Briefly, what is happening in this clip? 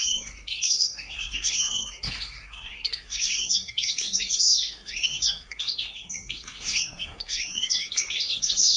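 Several caged European goldfinches singing and twittering together, a continuous dense chatter of fast, high, liquid notes.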